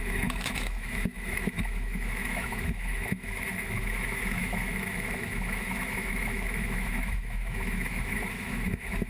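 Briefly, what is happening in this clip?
Strong wind buffeting the microphone mixed with water rushing and spraying along the hull of a 29erXX skiff sailing fast in about 30 knots of wind, with a few sharp knocks.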